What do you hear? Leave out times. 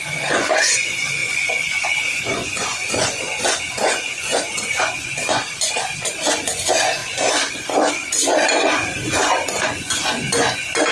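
A metal knife stirring and scraping kuchla (nux vomica) seed slices frying in ghee in an aluminium saucepan.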